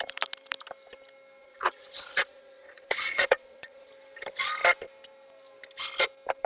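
Short, irregular scraping and rubbing noises as the metal case of a hot air rework station is handled with hands and a tool, over a faint steady hum.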